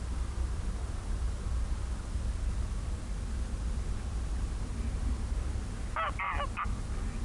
lancken-granitz: wiese - the city, the country & me: meadow
wild geese and echoing dog
the city, the country & me: march 5, 2013